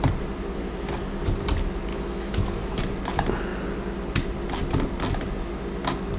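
Computer keyboard keys being pressed: scattered single clicks at an irregular pace, over a low steady hum.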